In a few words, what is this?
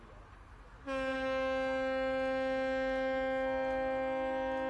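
ship horn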